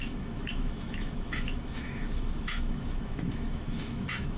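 Fingers mixing rice with curry on a steel plate: a run of short, wet, sticky clicks and squelches, two of them louder, one in the middle and one near the end.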